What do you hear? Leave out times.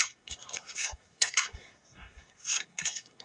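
Pokémon trading cards being flicked through by hand, each card slid off the front of the stack and tucked to the back: a quiet, irregular string of crisp card-on-card slides and snaps.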